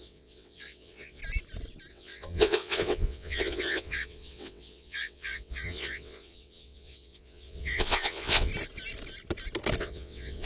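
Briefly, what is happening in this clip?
Birds at a plastic bottle feeder of black sunflower seeds: fluttering wings, beaks and claws knocking on the plastic, and seeds rustling, in irregular bursts.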